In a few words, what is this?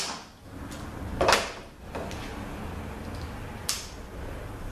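bolt tightening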